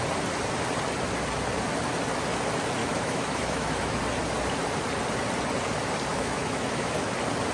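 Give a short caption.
Creek water running steadily, an even rushing with no breaks.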